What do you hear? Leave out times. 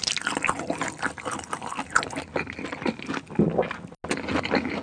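Close-miked eating sounds of fried noodles being slurped and chewed: wet mouth noises and many small, irregular clicks and smacks following one another.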